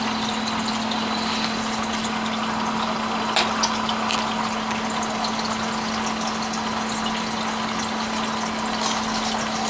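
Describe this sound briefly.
Aquarium filter running with a steady hum and trickling water.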